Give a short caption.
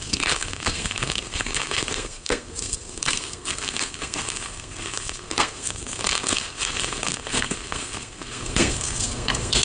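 Blocks of dyed gym chalk squeezed and crumbled by hand: dry crunching and crackling with many sharp snaps as pieces break off.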